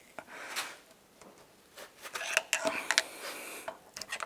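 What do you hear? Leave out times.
Thin steel tool scraping and clicking in the holes of a rear axle hub's threaded wheel-bearing retaining ring, working it round to line up the locking pin holes.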